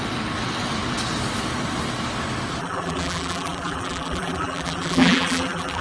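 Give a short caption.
Steady running noise of an automatic snack-bar production and flow-packing line: conveyor belts and packing machinery running together.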